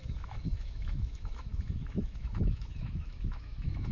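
Bare feet wading through shallow water and mud in a flooded paddy, a splash and slosh with each step, about two steps a second.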